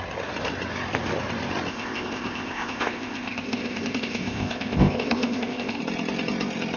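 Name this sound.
buzzing noise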